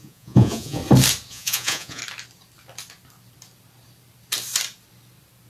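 A cluster of sharp knocks about half a second in, then a few lighter taps and clicks, as a paint palette is moved and set down on the table and a paintbrush is tapped and worked.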